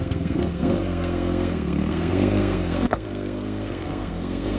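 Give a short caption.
Yamaha 250F four-stroke single-cylinder dirt bike engine, heard close up from the bike, revving up and down repeatedly as it is ridden through the trail.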